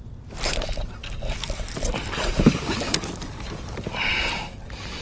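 Irregular splashing and sloshing water with knocks against a fishing kayak, starting about half a second in, as a big bass is hooked and fought.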